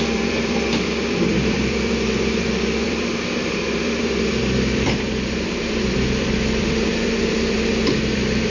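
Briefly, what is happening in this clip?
Engines of a Case backhoe loader and a heavily loaded truck running steadily under load as the backhoe's bucket pushes the truck through deep mud.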